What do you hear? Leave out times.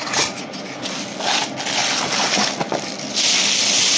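Cardboard boxes and packaging of compression horn drivers being handled and opened: rustling and scraping.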